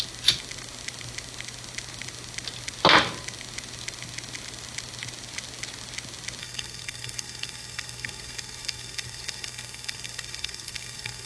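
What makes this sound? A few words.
handling noise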